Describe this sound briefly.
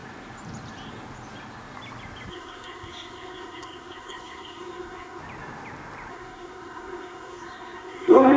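A road vehicle passes on the wet road.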